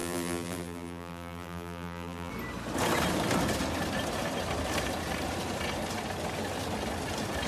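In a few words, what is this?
engine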